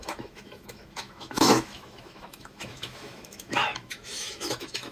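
Noodles being slurped loudly about one and a half seconds in and again near four seconds, with chopsticks clicking against the bowls in between.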